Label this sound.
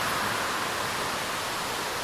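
ambient noise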